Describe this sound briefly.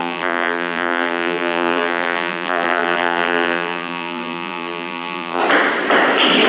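Table tennis ball knocking on the table and the bats.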